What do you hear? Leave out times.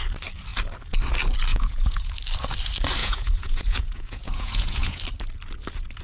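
Close-miked biting and chewing of a cheeseburger: mouth sounds with many short, sharp crackles.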